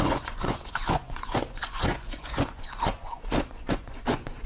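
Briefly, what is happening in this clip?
Crushed ice being bitten and chewed right at a clip-on microphone.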